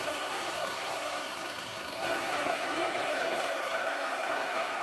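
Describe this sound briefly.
Small benchtop wood lathe running with a steady motor hum while a turning chisel cuts the spinning wooden spindle, a continuous scraping, shaving sound that grows and eases with the cut.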